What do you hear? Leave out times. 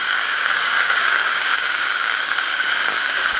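Steady rain falling on a flooded street, an even hiss, with a few faint clicks.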